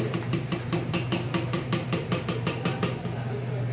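Rapid even knocking, about seven knocks a second for some three seconds, then stopping: a plastic mixer-grinder jar being shaken against the rim of a steel pot to empty out thick chilli paste. A steady low hum runs underneath.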